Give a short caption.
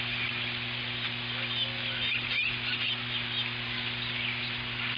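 Outdoor nest-camera microphone ambience: a steady hiss over a low steady hum.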